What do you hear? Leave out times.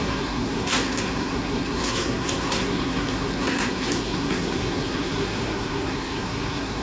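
Pneumatic nail gun driving 2.5-inch nails into wooden cross braces against floor joists.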